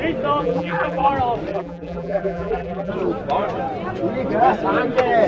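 Men's voices shouting and talking across a grass football pitch, several overlapping, with one sharp knock near the end.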